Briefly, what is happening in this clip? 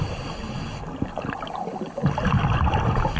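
Scuba diver breathing underwater through a regulator, heard through the camera housing.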